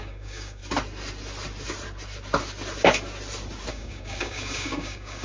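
Cardboard clamshell burger box being handled and opened: faint rubbing and scraping of the card, with a few sharp taps, the loudest about two and a half seconds in.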